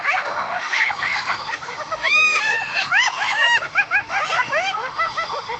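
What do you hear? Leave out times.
A group of spotted hyenas giggling and squealing while mobbing a lion: many short, high calls overlapping, each quickly rising and falling in pitch.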